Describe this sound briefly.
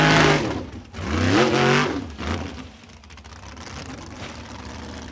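Off-road vehicle engine revving.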